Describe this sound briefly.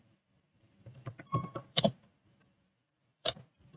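Computer keyboard being typed on: faint, irregular runs of key clicks.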